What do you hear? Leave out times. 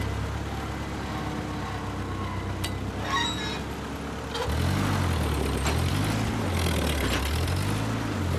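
Ford 8N tractor's four-cylinder flathead engine running.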